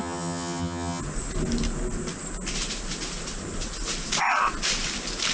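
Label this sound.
insects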